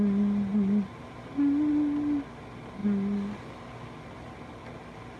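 A woman humming three short notes with her mouth closed: a low note lasting about a second, a higher note, then a brief return to the low note.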